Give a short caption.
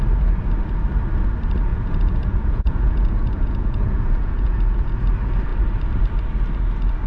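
Steady low rumble of a car's engine and tyre noise heard from inside the cabin while driving at road speed.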